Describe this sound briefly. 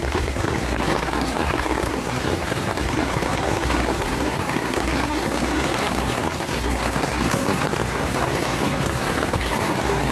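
Heavy rain falling steadily, a dense even patter.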